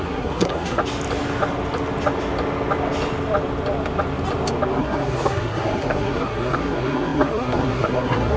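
Heavy goods vehicle's engine running steadily at low revs, heard from inside the cab, with a light, regular ticking of about two or three ticks a second.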